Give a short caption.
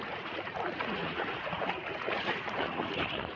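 Water splashing and sloshing with many small irregular ticks, a steady rough wash of noise.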